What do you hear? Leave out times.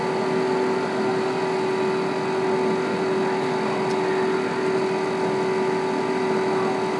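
Steady machinery hum with several constant tones over an even whir, unchanging throughout.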